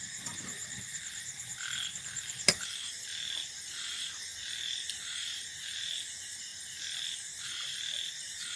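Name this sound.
frogs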